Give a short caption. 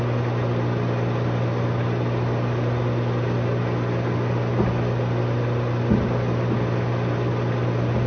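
Film projector running.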